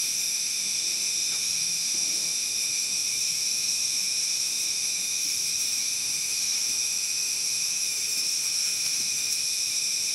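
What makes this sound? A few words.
insects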